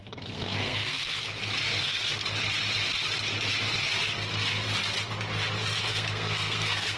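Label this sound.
concrete mixer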